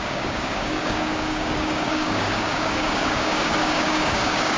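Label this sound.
stream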